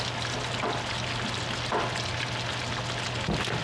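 Sliced onions sizzling in oil in a hot nonstick wok, with a few short crackles. A single louder knock comes about three and a half seconds in.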